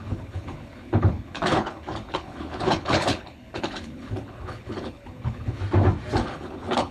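Irregular knocks, clicks and clatter of small objects being moved about and handled, as someone rummages through belongings.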